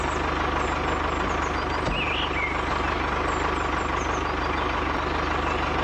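Tractor engine running steadily with an even, regular chug, and a few faint high chirps over it.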